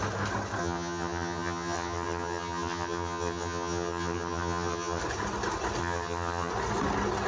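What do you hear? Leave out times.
Cast-iron No. 32 meat grinder, belt-driven by an electric motor through two belts, running steadily under load as it grinds fish heads and bones: a constant motor hum with an irregular crackle from the auger.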